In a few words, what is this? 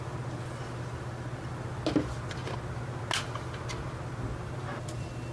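spatula on bowl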